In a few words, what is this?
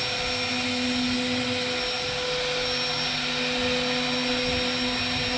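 CNC router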